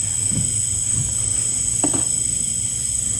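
Steady high-pitched chirring of crickets, with one sharp click near the end.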